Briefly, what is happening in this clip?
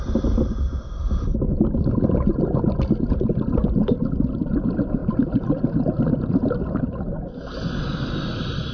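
Scuba diver breathing underwater through a regulator.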